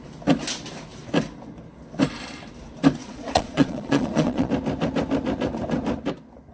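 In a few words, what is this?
embroidery machine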